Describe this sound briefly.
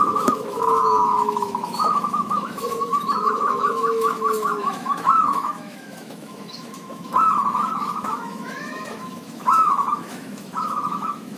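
Zebra doves (local perkutut, merbok) cooing in repeated phrases of quick, trilling staccato notes, with short pauses between phrases.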